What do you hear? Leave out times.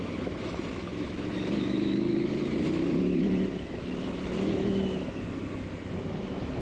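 KTM adventure motorcycle's engine running under load on a dirt road.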